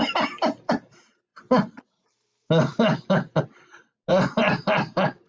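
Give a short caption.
A person laughing in several bursts of short, quick pulses, with brief pauses between them.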